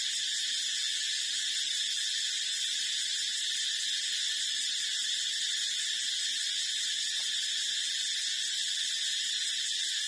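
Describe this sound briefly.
A steady, unchanging high-pitched buzzing hiss, with nothing in the low range beneath it.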